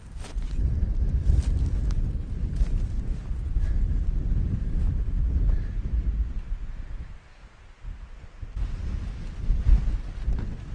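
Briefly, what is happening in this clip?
A hiker's footsteps.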